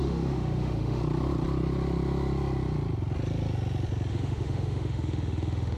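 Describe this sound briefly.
Four-stroke single-cylinder sport quad engine running continuously and loudly while riding a trail.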